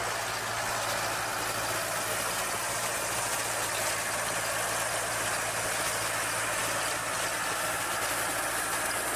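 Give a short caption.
Deutz-Fahr farm tractor diesel engines running steadily in a hay field, with the DX 3.70 pulling a rotary rake.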